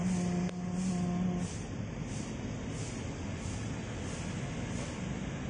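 A motor vehicle's engine running nearby as a steady pitched drone that stops about two seconds in, leaving a rumble of background traffic.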